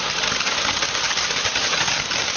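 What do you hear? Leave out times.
Ground fountain firework spraying sparks with a steady rushing hiss.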